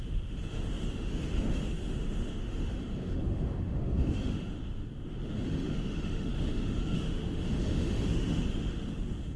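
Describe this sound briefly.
Airflow of a paraglider in flight buffeting the camera's microphone: a loud, steady low rumble, with a faint steady high tone above it.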